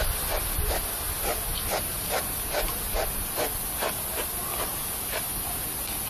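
Bristle brush stroking through a Welsh Corgi's thick coat: a soft, rhythmic scratching of about two and a half strokes a second. A sharper click near the end.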